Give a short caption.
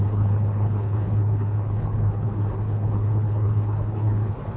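Car engine and tyre noise heard from inside the cabin while cruising, a steady low engine drone over road rumble.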